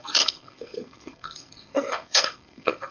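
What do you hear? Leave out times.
Close-up chewing and mouth clicks of someone eating fish with her fingers: soft, irregular smacks.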